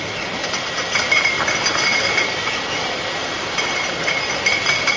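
Glass vodka bottles clinking against each other on a bottling-line conveyor, over the steady running of the line's machinery with a thin high whine.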